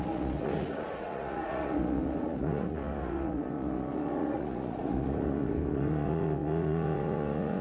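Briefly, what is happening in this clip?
Corvette C5's 5.7-litre V8 heard from inside the cabin, pulling hard on track. The engine note climbs under acceleration and drops sharply several times at gear changes and lifts.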